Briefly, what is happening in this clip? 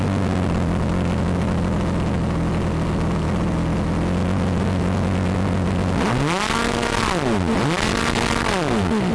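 O.S. 46 AX two-stroke nitro glow engine of an RC plane, heard close up through the plane's onboard FPV camera microphone.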